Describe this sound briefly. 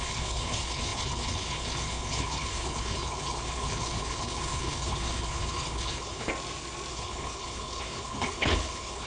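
Steady hum of kitchen machinery in a doughnut shop.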